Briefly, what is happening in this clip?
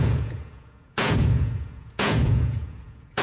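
Palmetto State Armory AKP, an AK-pattern pistol with a muzzle brake, fired semi-automatically.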